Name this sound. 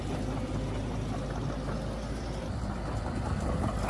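diesel engine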